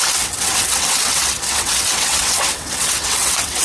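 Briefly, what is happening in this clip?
Dried shredded squid being tossed and squeezed by hand in a pan of sauce off the heat, the disposable plastic glove crinkling and the strips rustling in a dense crackle.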